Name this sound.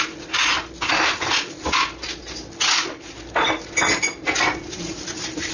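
kitchen utensils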